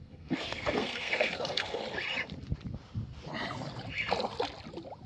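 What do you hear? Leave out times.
A hooked pike thrashing and splashing at the water's surface in several short bursts while it is reeled in toward the kayak.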